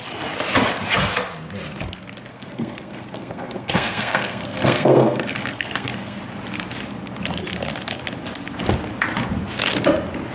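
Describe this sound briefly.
Clear plastic bag crinkling and rustling as it is handled and pulled off a sewing machine, in irregular swells, with a few knocks among it.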